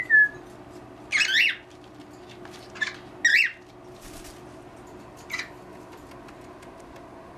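Pet parrots calling: a short whistle that falls in pitch right at the start, followed by a handful of brief chirps over the next several seconds.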